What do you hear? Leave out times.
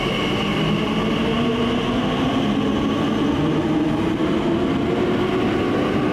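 Class 345 electric train pulling away from the platform, its traction motors giving a whine that rises in pitch as it gathers speed and grows louder.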